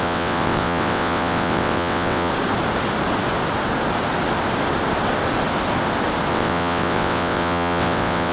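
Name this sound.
wind noise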